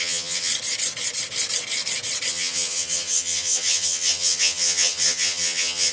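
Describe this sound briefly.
Steel knife blade (CPM-M4) being stroked rapidly back and forth across a wet 45 micron diamond sharpening plate: a steady, scratchy rasping in quick, even strokes as the coarse diamond grit grinds the bevel and raises swarf.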